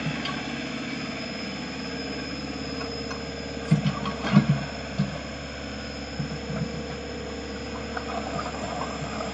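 Mini excavator running steadily, heard faintly, with a few short knocks and clanks from the machine about three and a half to four and a half seconds in and again near the end.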